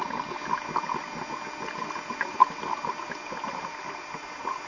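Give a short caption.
A scuba diver breathing through a regulator, heard underwater. Exhaled air bubbles and crackles for most of the stretch.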